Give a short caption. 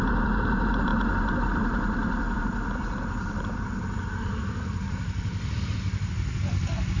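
Adventure motorcycle engines running as the bikes ride off.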